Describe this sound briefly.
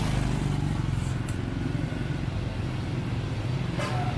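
Motorbike and scooter traffic in a narrow street: small engines running close by.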